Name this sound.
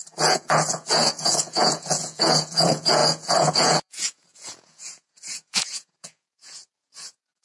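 grinding stone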